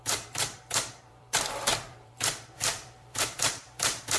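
Typewriter keys striking one after another, about eleven sharp clacks at an uneven pace, over a faint steady low hum.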